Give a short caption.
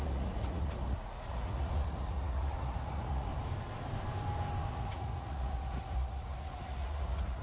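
MAN TGX 470 truck heard from inside the cab while driving: a steady low rumble of its straight-six diesel engine mixed with tyre and road noise.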